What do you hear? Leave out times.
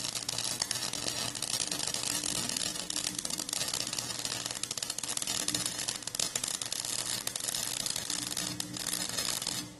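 Gasless flux-core MIG welding with a Nagano MIG 130 set to minimum 1 and wire speed 4. After a few short knocks over a steady hum.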